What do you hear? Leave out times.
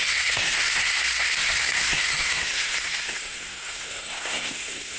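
Pork belly cubes frying in hot oil in a wok.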